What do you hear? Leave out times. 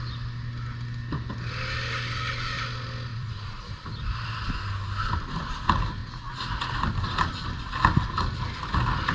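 Rear-loading garbage truck at the curb: its diesel engine idles while trash carts are tipped into the hopper with a run of clanks and knocks.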